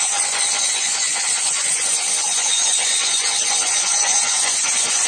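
Horizontal bandsaw mill blade cutting lengthwise through a large log, a steady, high-pitched hiss of the blade running in the wood.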